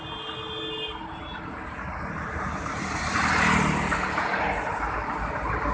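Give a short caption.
Road traffic going past on a busy highway: a steady rush of engines and tyres.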